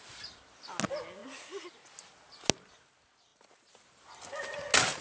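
Dogs barking and whining in short calls, with a couple of sharp knocks from the selfie-stick camera being handled and a loud rustle near the end.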